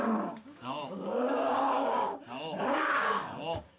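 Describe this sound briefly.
A person crying out in a string of loud, drawn-out howls and groans, several in a row with short breaks, the pitch wavering and warbling between them. These are wordless cries, not speech.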